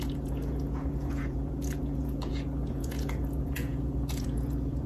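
Plastic slotted spoon stirring meatballs in tomato sauce in a non-stick frying pan: faint, irregular wet squishes and light clicks, over a steady low hum.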